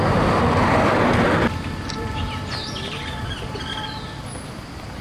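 A rushing hiss of outdoor noise that swells and cuts off abruptly, then birds chirping faintly over quiet park ambience.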